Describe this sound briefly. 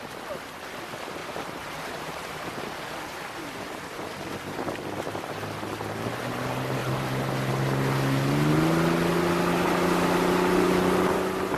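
Motorboat engine of a 1985 Sea Sprite runabout speeding up.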